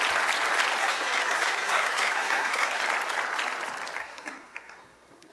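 Large audience applauding, building quickly and then fading away over the last couple of seconds.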